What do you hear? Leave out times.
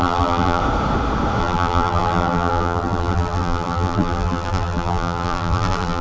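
Mercedes Sprinter van on the move.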